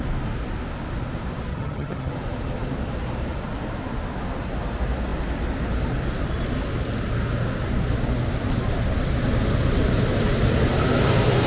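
Street traffic noise: a motor vehicle's engine and tyres grow louder as it approaches and passes near the end, with a faint high whine that falls in pitch as it goes by.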